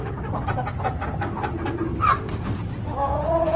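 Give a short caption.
A flock of Heera Aseel chickens: scattered scuffs and pecking clicks.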